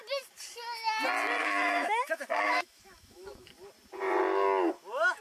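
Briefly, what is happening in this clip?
Bactrian camel groaning in several long, drawn-out calls while it kneels and riders climb onto its saddle.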